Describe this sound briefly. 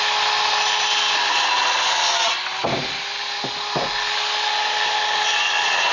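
Handheld electric circular saw running steadily and cutting across lumber boards, its motor pitch sagging briefly several times as the blade bites into the wood. About ten sharp wooden knocks are scattered through.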